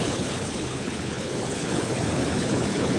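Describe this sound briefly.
Steady rushing outdoor noise, an even wind- or surf-like hiss with no distinct events.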